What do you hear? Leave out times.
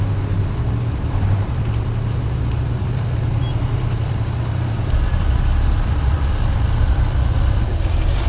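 Propane-powered Hyster forklift engine running steadily while it carries a heavy lathe.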